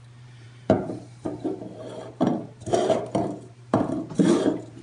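Hard plastic cups knocked and slid on a wooden tabletop: a series of sharp knocks and scrapes, with the clearest knocks about a second in, at about two and a half seconds and near four seconds.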